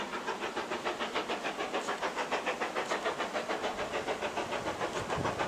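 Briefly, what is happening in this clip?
BR Standard Class 4 2-6-0 two-cylinder steam locomotive working hard up a steep 1 in 49 gradient. Its exhaust beats come in a rapid, even rhythm and grow steadily louder as it approaches.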